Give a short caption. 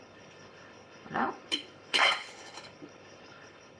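Metal salad tongs and a glass bowl clinking and knocking against a ceramic bowl as chopped cucumber is tipped in and spread. There are several separate sharp clinks.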